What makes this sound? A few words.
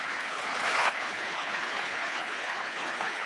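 applause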